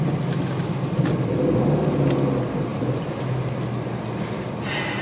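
Stock Renault Mégane RS250's turbocharged 2.0-litre four-cylinder engine idling and pulling gently at low revs, heard from inside the cabin, with light clicks and rattles.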